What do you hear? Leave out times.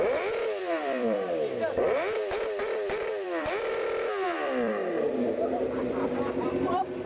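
Sport motorcycle engine revved again and again in quick throttle blips.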